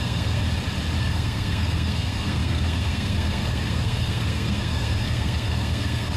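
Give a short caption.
Avro Lancaster bomber's Merlin V12 piston engines and propellers running steadily on a ground run.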